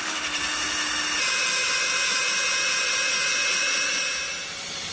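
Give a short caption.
Cordless drill with a long twist bit boring out the old handle wood from the eye of a Hults Bruk axe head, run in repeated bursts of a steady whine.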